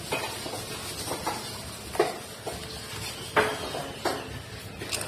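Puppies suckling at their mother's teats: irregular smacking clicks, about a dozen, the loudest about two and three and a half seconds in.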